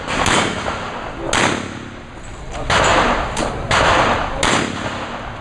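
Revolver shots fired in a string at steel targets, about one a second, each a sharp crack with a short echoing tail. A few weaker shots come in between, near the middle.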